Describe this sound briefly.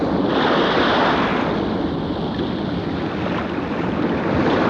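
Sea waves washing ashore.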